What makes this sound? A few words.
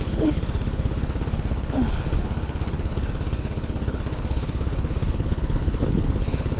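scooter engine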